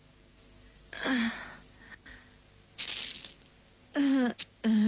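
A woman's breathy, wordless vocal sounds: a sharp intake of breath about three seconds in, then two short exclamations with rising pitch near the end.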